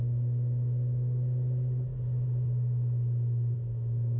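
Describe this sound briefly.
Honda Civic EK coupe's engine droning steadily on the move.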